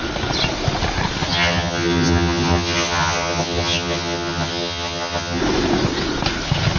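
American Paint Horse gelding walking on snow-covered ground under a rider, its hooves giving soft, scattered hoofbeats.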